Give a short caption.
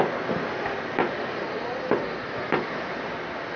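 Aerial fireworks shells bursting.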